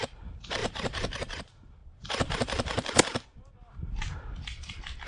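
Airsoft guns firing in several short, rapid bursts, the sharp snaps coming about nine a second within each burst.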